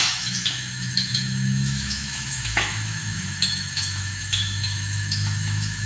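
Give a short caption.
Potato pancake batter sizzling and crackling in hot oil in a frying pan as it is poured in from a blender cup.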